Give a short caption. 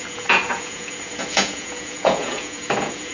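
Metal spatula knocking and scraping against a metal cooking pot while stirring a thick spinach and chicken curry.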